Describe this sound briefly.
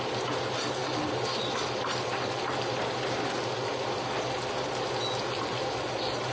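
Steady sizzle of food frying in a pan.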